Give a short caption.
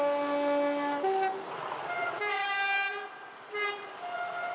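British Rail Class 37 diesel locomotives sounding their two-tone horns, a run of short and held blasts alternating between a high and a low note, with the rumble of the passing trains between them. Several locomotives' horn sequences follow one another, with abrupt cuts.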